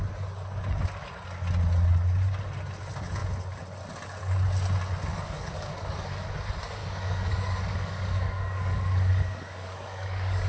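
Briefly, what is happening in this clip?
Kubota DC70 rice combine harvester's diesel engine and threshing gear running steadily while cutting, with repeated low gusts of wind buffeting the microphone.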